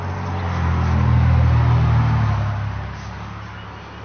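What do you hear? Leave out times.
A motor vehicle driving past.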